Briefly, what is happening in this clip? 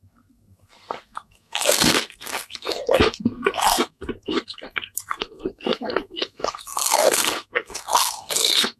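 Close-miked crunching and chewing of a deep-fried bread sandwich with a crisp fried crust.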